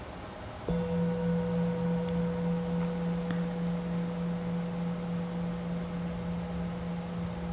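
Singing bowl struck once about half a second in, ringing with a low steady tone and a higher overtone, wavering slightly as it slowly fades: the signal to begin a short meditation.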